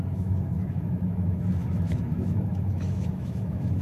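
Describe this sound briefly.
Steady low engine drone running evenly throughout, with a few faint clicks.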